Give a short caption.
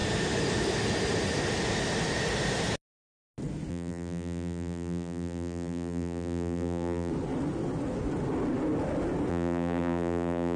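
F-35A Lightning II's single F135 turbofan taxiing.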